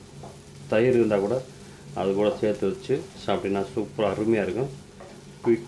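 Chopped flat beans sizzling as they stir-fry in a nonstick kadai, with a wooden spatula scraping and turning them in about four strokes, each louder than the steady sizzle between them.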